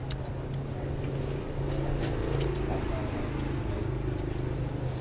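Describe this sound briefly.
Spoons and chopsticks clinking against ceramic soup bowls.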